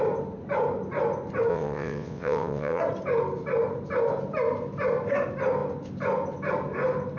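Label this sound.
dog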